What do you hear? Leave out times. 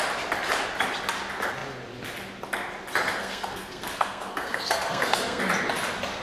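Table tennis balls clicking off paddles and table tops in quick, irregular succession: rallies in play at more than one table.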